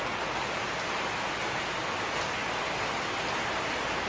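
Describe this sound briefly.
Rain falling, a steady even hiss that starts suddenly.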